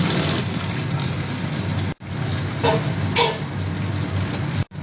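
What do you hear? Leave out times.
Sliced onions and dried red chillies frying in oil in a metal wok, sizzling steadily over a low steady hum.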